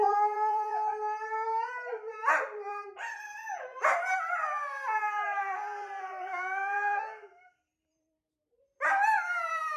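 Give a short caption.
Two huskies howling together in long, wavering howls, their voices overlapping.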